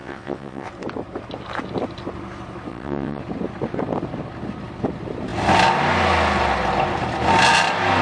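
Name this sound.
car engine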